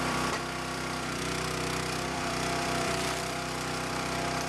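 Cub Cadet hydraulic log splitter's small gas engine running steadily, its tone shifting and its level dipping slightly about half a second in.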